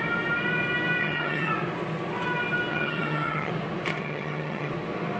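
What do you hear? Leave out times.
A baby crying, fairly quiet: two long drawn-out wails.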